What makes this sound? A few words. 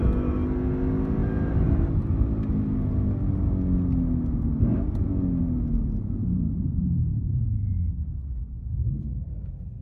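car engine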